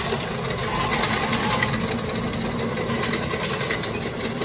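Plockmatic 310 ten-bin paper collator running, taking a sheet from each of its bins: a steady mechanical whir with rapid light clicks throughout.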